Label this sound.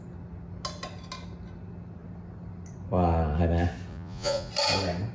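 spoon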